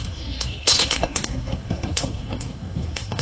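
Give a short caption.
Wood campfire crackling quietly: scattered sharp pops and clicks at irregular intervals.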